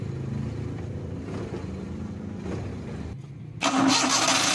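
Suzuki Mehran's three-cylinder petrol engine idling unevenly, hunting and missing, which the mechanic puts down to water in the MAP, coolant-temperature and intake-air-temperature sensor connectors. About four seconds in it becomes much louder and harsher, heard up close in the open engine bay.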